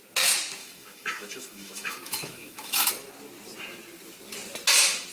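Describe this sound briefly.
Sharp cracks and metallic clacks from a 10 m running-target air rifle being fired and handled.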